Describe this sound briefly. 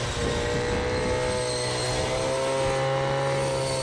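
A combine harvester's engine running steadily, its pitch rising and falling a little as the engine speed shifts.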